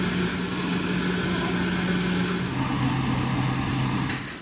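Steady low mechanical hum, like a small motor or fan running. It steps down in pitch a little over halfway through, then drops away near the end.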